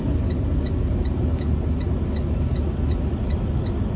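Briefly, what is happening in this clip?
Diesel engine of a Freightliner Cascadia semi-truck running, heard from inside the cab as a steady low rumble.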